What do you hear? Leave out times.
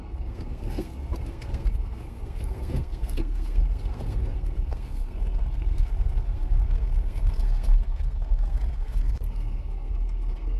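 Road noise inside a vehicle's cabin as it drives slowly over a rough gravel road: a steady low rumble of engine and tyres, with scattered clicks and rattles throughout.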